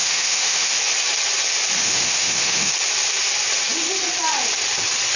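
Diced pork sizzling in hot oil in a cast-iron skillet: a steady frying hiss.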